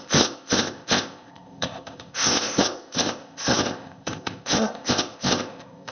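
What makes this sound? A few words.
ratchet wrench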